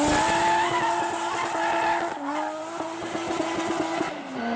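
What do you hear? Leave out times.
Drift car sliding through a hairpin, its tyres squealing as the engine revs swing up and down again and again.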